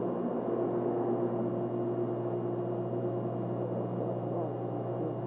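A steady low droning hum with several held tones, unchanging throughout.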